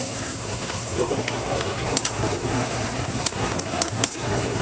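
Oil sizzling steadily on a flat griddle as hotteok (Korean filled pancakes) fry. Sharp clicks of metal tongs come from about two seconds in.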